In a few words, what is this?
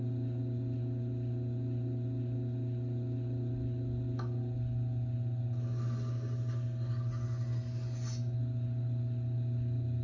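knife sharpener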